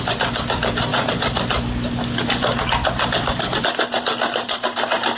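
Wire whisk beating eggs and milk in a glass bowl: faint, fast, even ticking of the whisk against the glass, about seven strokes a second, with a brief lull about one and a half seconds in.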